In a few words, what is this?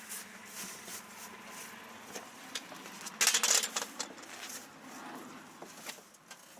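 go-kart engine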